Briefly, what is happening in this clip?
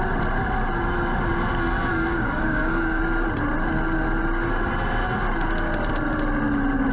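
A restricted micro sprint car's motorcycle engine running, heard from the cockpit.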